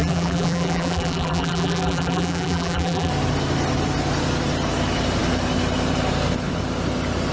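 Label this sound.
truck engine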